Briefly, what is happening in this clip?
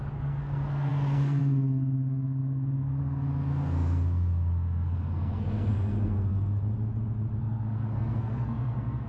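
A line of cars driving past close by, about six in turn, each one a swell of tyre noise over the low, steady running of the engines.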